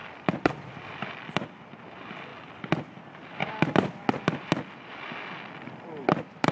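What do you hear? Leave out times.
Aerial fireworks shells bursting.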